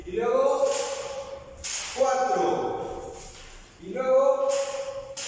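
A voice in three drawn-out, pitched phrases about two seconds apart, each held and falling slightly at the end.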